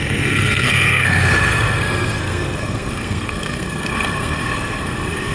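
A vehicle passing by: it grows louder to a peak about a second in, its whine falling in pitch as it goes past, then fades. A fainter second pass follows about four seconds in.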